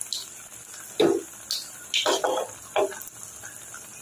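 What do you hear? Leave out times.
Malpuas deep-frying in hot rice bran oil in a karai.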